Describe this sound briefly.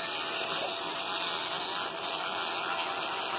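Electric toothbrush running with a steady buzz, its head in a capuchin monkey's mouth as he brushes his teeth.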